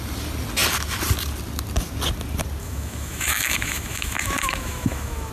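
Scattered rustling and crunching in dry leaf litter, with two sharp clicks about four and a half seconds in. Near the end a faint tone slides slowly down.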